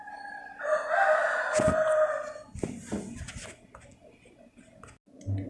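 A rooster crowing once, faintly: a single long call that swells about half a second in and lasts a couple of seconds.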